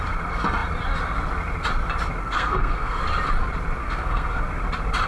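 Shovels scraping and knocking in crushed ice on a boat deck, a few sharp strokes over the steady hum of the boat's engine.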